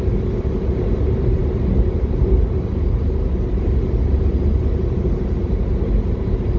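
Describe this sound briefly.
Steady low rumble of a car driving along the road: engine and tyre noise with an even hum, unchanging throughout.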